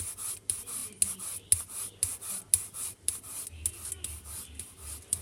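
Foam sponge brayer rolling back and forth over card stock, a rhythmic scratchy rubbing of short strokes about three a second, spacing out in the second half.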